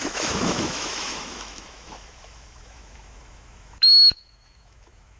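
A Labrador retriever splashes into a pond and swims off. About three and a half seconds in comes a single short, loud blast on a dog-training whistle, the stop whistle that halts the swimming dog on a single-T drill so it can take a cast.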